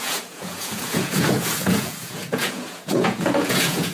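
Cardboard rustling and scraping as the computer-case box is slid out of its cardboard shipping box, with louder, denser scraping from about three seconds in.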